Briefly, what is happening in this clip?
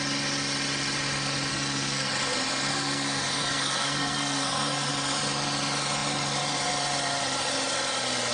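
Turbocharged diesel engine of an International Harvester pulling tractor running at full throttle under load as it drags the weight-transfer sled.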